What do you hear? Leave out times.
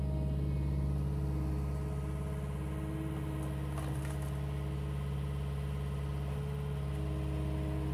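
Cat 262D skid steer's diesel engine running steadily under load.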